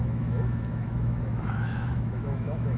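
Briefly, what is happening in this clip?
A steady, low engine drone that holds one pitch throughout, with people talking in the background.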